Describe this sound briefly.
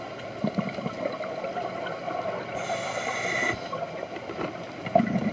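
Scuba diver breathing through a regulator underwater.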